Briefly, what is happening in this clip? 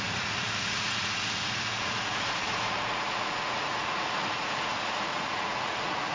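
Case IH Quadtrac 540's diesel engine pulling hard under load as the tracked tractor drags a deep subsoiler and disc harrow through the soil, with a steady low drone.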